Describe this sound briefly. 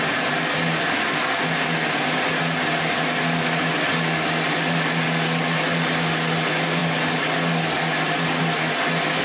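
Electric blender running steadily at top speed, grinding garlic cloves with olive oil into one smooth mixture; a constant motor hum under a loud whirring.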